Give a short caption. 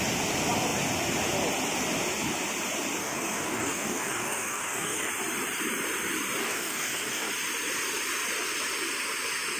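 Floodwater rushing across a road with a steady, loud rush of water.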